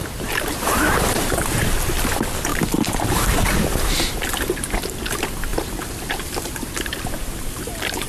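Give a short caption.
Irregular splashes, drips and sharp clicks of a landed fish and fishing tackle being handled in and around a wet landing net.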